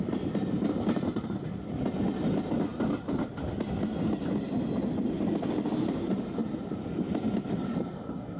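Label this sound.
steam train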